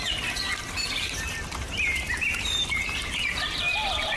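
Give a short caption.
Many birds chirping and calling over one another in quick short notes and trills, with a few lower arching calls, over a steady low hum.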